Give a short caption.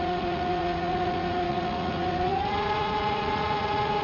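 Electric pusher motor of a Multiplex EasyStar model plane whining as heard from the onboard camera.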